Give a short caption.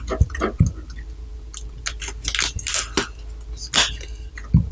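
Scattered faint clicks and crackles of a Google Pixel 9a's battery pull tab and its adhesive being peeled and tugged by hand. The tab is not freeing the battery from its strong adhesive.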